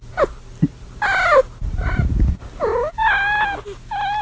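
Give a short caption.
Kitten trilling repeatedly: a string of about eight short chirruping calls, several falling in pitch. She is in heat.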